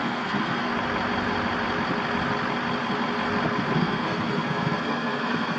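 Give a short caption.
The 1995 International 4700's T444 7.3 L V8 turbo diesel running steadily.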